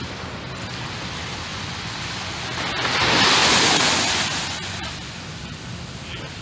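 Small waves washing on the beach, one swelling up about three seconds in and fading away by about five seconds, over a steady low hum.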